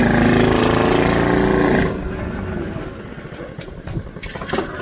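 Go-kart engine running steadily, then cutting off suddenly about two seconds in.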